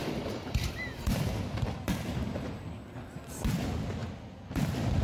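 Aerial fireworks shells bursting overhead: about six sharp bangs at irregular gaps, the loudest a little over half a second in, with crackling and rumble between them.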